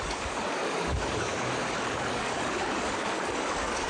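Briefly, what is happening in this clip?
Fast-flowing river water in flood, a steady even rushing.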